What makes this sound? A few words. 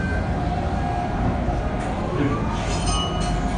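siren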